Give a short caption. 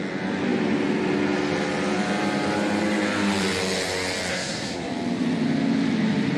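Engines of several racing 150cc automatic scooters, held at high revs, their pitch rising and falling as the riders accelerate and brake through the corners.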